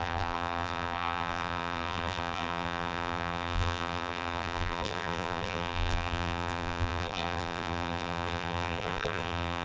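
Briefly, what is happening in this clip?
Wood fire burning in a rocket stove.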